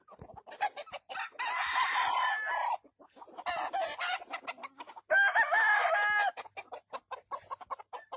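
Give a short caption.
Gamefowl roosters crowing one after another.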